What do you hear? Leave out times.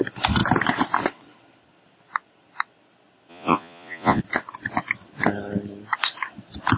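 Typing on a computer keyboard: quick runs of key clicks broken by short pauses.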